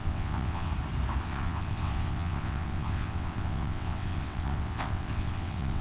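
Steady low background rumble with faint, scattered soft clicks, and one sharper click about four and a half seconds in.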